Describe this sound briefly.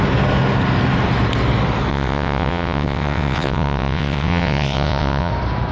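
Road traffic on a multi-lane road: a steady low engine drone and tyre noise.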